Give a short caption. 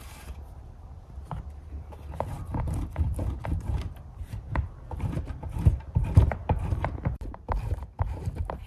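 A block of butter is rubbed up and down a metal box grater in quick, rhythmic scraping strokes, each with a dull low thud. There are two runs of grating with a short pause between them.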